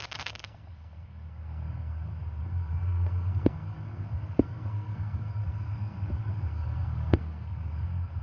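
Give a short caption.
Aerial fireworks in a finale barrage: shells bursting in rapid, sharp bangs with stretches of crackling.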